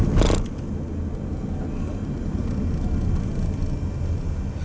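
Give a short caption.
Car driving, heard from inside the cabin: steady low road and engine rumble.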